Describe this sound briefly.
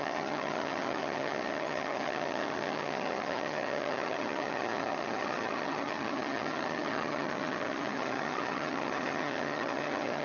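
Diesel-electric locomotive's engine running as the locomotive moves slowly past.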